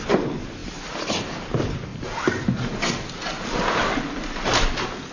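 Irregular knocks, thumps and scuffing noises with rustling, from someone moving and clambering over rubble and debris.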